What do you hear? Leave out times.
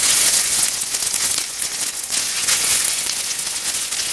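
Rice balls sizzling in hot sesame oil in a nonstick frying pan. The sizzle starts suddenly as they go in and gradually eases.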